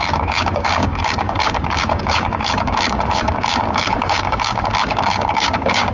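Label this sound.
ratchet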